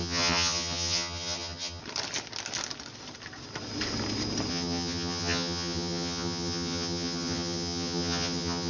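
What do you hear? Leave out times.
Eggs frying in a skillet under a layer of shredded cheese: a steady sizzle.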